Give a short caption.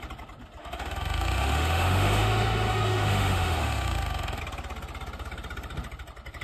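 Swaraj 855 FE 4WD tractor's three-cylinder diesel engine labouring under heavy load as it pulls a trolley loaded with paddy through wet mud.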